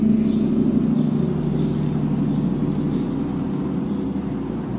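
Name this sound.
traffic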